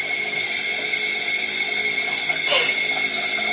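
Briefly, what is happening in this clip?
Tap water running steadily into a bathroom sink, with a faint steady high whine over it.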